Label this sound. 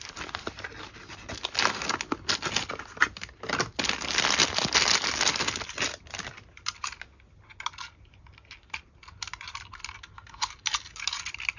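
cardboard box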